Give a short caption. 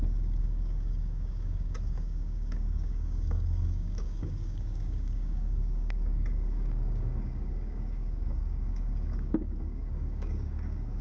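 Chicken pieces frying in oil in a metal wok, with occasional clicks and scrapes of a metal spatula against the pan, over a steady low rumble.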